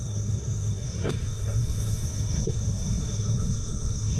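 Greenside bunker shot: one sharp strike of a golf club through dry, powdery sand and ball about a second in. Crickets chirp steadily throughout, over a low steady hum.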